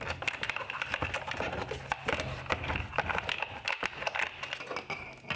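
Plastic clicking, rattling and scraping as a wiring harness and its connectors are pulled through a rubber grommet and out of a plastic headlight housing. The clicks come in a rapid, irregular run.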